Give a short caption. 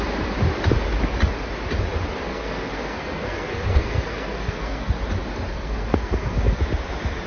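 Mountain creek rushing over rocks in small cascades.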